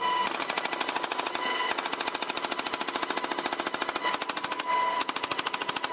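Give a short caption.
Door-mounted M240B machine gun firing long bursts from a UH-60L Black Hawk helicopter: a rapid stream of shots broken by brief pauses, over a steady high whine.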